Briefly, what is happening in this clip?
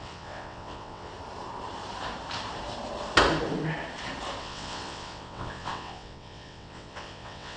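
Two grapplers' bodies shifting, sliding and scuffing on a foam mat during a jiu-jitsu drill.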